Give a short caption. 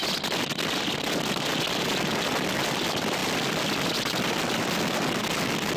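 Champion bass boat with a Mercury outboard running at speed, heard as a steady wind blast on the microphone over the engine and hull noise.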